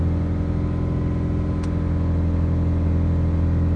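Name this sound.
car engine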